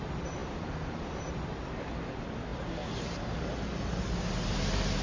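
Rome Metro line B train running, a steady rumble inside the carriage, swelling with more hiss about four and a half seconds in.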